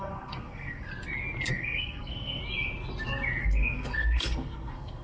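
Small birds chirping and twittering in the background, with a few sharp clicks and two dull thumps between three and a half and four and a half seconds in.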